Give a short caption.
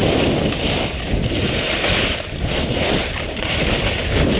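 Wind buffeting a body-worn microphone while skiing downhill.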